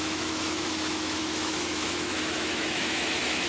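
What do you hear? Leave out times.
A Plasser & Theurer PBR-400U-RS ballast regulator running steadily, its engine and machinery holding a constant hum over an even mechanical drone.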